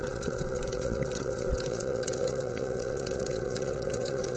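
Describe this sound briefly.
A steady motor drone heard underwater, sprinkled with many small sharp clicks.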